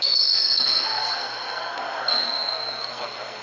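Referee's whistle blown twice on a basketball court to stop play: a sharp high blast just after the start lasting under a second, then a second, shorter blast a little past two seconds in.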